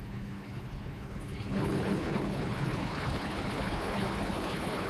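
Steady din of a large container ship's engine-room machinery, a drone with a constant low hum. About two seconds in it grows much louder and fuller as the door into the engine room opens, then holds steady.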